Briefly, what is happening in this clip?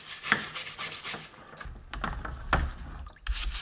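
A stiff plastic scrubbing brush scrubbing the plastic housings of an old impact driver in soapy water, in fast back-and-forth strokes.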